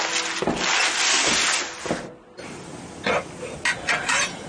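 A steady hiss, then after a brief silence several light, sharp clinks as the glass lid of a cooking pot is lifted off the pot.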